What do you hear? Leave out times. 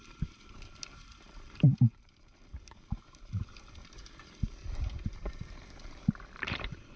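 Water sloshing and gurgling around the camera, with many irregular low knocks and thumps.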